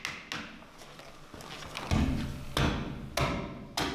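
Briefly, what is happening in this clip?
German broad axe chopping into a timber beam as its face is hewn.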